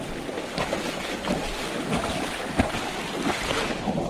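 Swollen river in flood, rushing and splashing, with rain falling and splashes from wading through the current. Near the end the high hiss drops away and the water sound turns duller.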